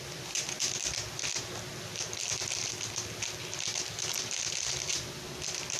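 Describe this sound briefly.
Stickerless 3x3 speedcube being turned at speed: rapid runs of plastic clicking and clacking as the layers turn, broken by short pauses.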